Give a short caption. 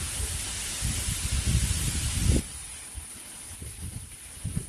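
Lamb chops sizzling on a hot flat-top griddle.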